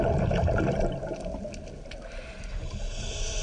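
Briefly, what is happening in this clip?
Scuba diver breathing through a regulator underwater.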